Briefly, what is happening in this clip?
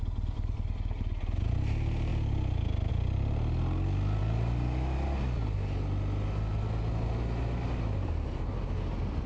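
Motorcycle engine running under way.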